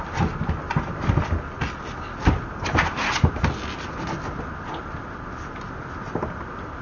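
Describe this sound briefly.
A Maltese puppy scratching and scuffing about on the pen floor and nosing at a round plastic tray: irregular light scrapes and clicks.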